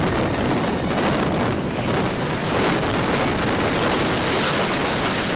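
Loud, steady jet noise from an F-35B's F135 turbofan at high power for a short takeoff roll, mixed with wind buffeting the microphone.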